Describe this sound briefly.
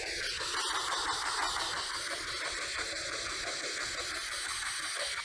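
Handheld ghost box (spirit box) sweeping radio stations, giving a steady hiss of static with faint, broken tones.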